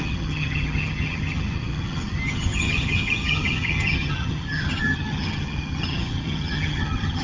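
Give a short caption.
Dawn ambience of scattered bird calls and whistles over a steady high insect drone.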